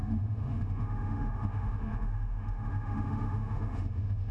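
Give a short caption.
Race car engine heard from inside the open cockpit at racing speed, its pitch climbing steadily under acceleration.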